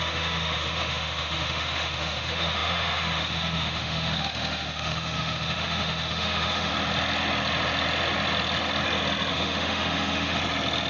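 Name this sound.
tractor engine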